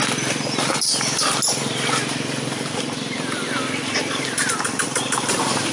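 Dry leaves crackling and rustling as a macaque shifts and walks over leaf litter. There are a few sharp crackles about half a second in and a quicker, irregular run of them about four and a half seconds in.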